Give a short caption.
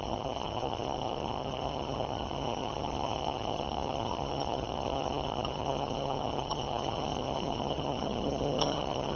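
Fast-flowing river swollen with spring thaw, its water rushing with a steady, even noise.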